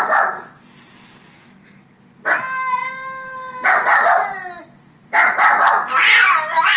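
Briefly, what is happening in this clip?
A domestic cat giving a series of long, drawn-out growling yowls that rise and fall in pitch, broken by short sharp hisses. It is the sound of a frightened cat warning off a threat.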